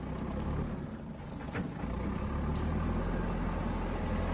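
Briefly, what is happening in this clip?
JCB 3DX backhoe loader's diesel engine running while the machine works, its revs rising and falling several times.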